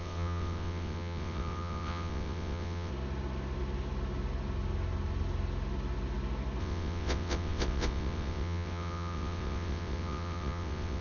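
Diesel engines of a compact track loader and a mini excavator running steadily. The track loader's backup alarm beeps twice near the start and again three times in the last couple of seconds. Four sharp metallic clanks come in quick succession about seven to eight seconds in.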